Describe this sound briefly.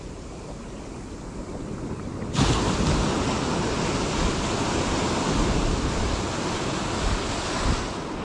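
Surf washing on a beach, a steady rush of breaking waves with wind on the microphone.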